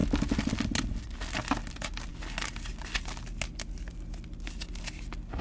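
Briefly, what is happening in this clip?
Hands crushing and squeezing gym chalk powder and chunks: irregular crunching and crumbling crackles.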